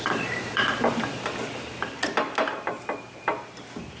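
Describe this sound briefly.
Scattered sharp metal clicks and clinks, some with a short ring, as a bent sheet-metal bracket and its screw are fitted against a drum sander's housing and a screwdriver works at a screw in an unthreaded hole. A low steady hum runs underneath.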